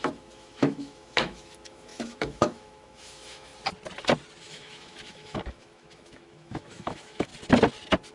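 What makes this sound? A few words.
power drill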